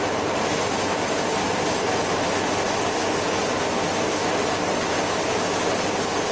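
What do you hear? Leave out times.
Steady, even hiss of spraying from a spray gun during chrome spray-plating of a small part, holding the same level throughout.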